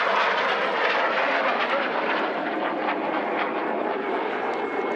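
Jet aircraft engine noise from a display jet in the air: a steady rushing sound that eases off slightly.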